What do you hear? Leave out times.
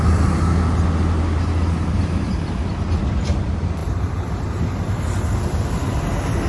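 Komatsu bulldozer's diesel engine running steadily as the machine works.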